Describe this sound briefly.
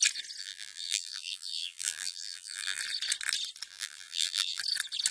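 Screwdriver prying and scraping at the plastic casing of a small Bluetooth speaker.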